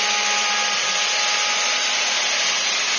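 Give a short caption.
Wood router on a CNC machine, extremely loud, running at full speed with a steady high whine as its bit cuts shallow letter grooves into a cedar board.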